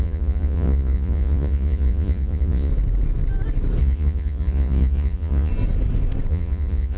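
Steady low rumble of a car's road and engine noise heard from inside the cabin while driving, with the short hiss of oncoming vehicles going past a few times.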